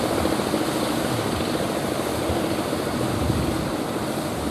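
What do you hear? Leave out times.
Engine of an outrigger fishing boat droning steadily as the boat pushes through rough surf, with the wash of breaking waves around it.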